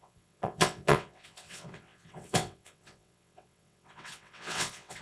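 A kitchen knife knocking sharply on a wooden cutting board a few times while cooked roast beef is split, then a brief plastic-bag rustle near the end.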